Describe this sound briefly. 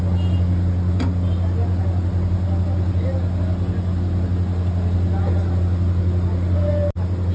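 A loud, steady low machine hum that stays unchanged throughout.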